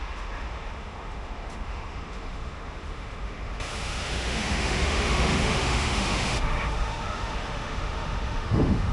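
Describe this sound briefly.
Street traffic on a wet road.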